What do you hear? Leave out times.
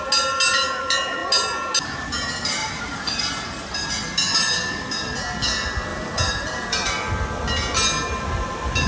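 Metal bells struck over and over at an uneven pace, their ringing tones overlapping into a continuous clangor.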